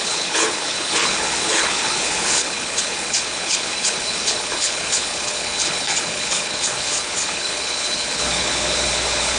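A wooden stick scraping and dabbing rocket epoxy along the fin joints of a cardboard rocket body tube and against a small plastic mixing cup. It makes a quick run of short scrapes and taps, two to three a second, which stop about three-quarters of the way in.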